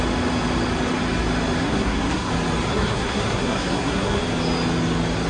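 Steady hum of a subway train standing in the station, its air conditioning and other on-board equipment running, with two steady low tones. One tone drops out near the end.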